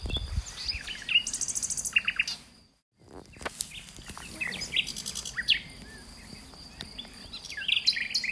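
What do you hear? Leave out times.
Several songbirds singing outdoors in short, varied phrases of chirps and trills, one after another throughout, over a steady high insect-like note.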